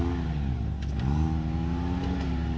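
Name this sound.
UTV engine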